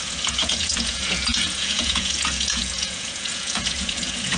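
Hot oil sizzling around frying bannock dough in a small aluminium saucepan, with sharp crackling pops every second or so. A metal spoon scrapes and knocks in the pan as the dough, a little stuck to the bottom, is worked loose for its first flip.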